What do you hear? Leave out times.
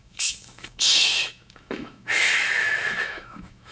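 A man breathing out hard several times after a set of dumbbell shoulder presses.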